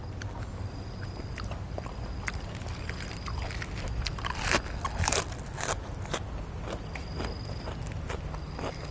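Close-up eating sounds: blood cockle shells clicking and cracking as they are opened by hand and eaten, with a couple of louder crunches or slurps about four and a half seconds in.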